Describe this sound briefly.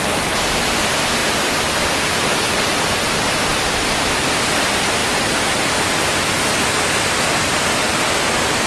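Steady rushing of a waterfall, its water pouring down between icicle-hung cliffs in a partly frozen icefall.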